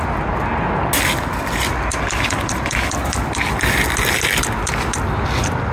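A run of sharp, irregular clicks, several a second, starting about half a second in, over a steady low rumble.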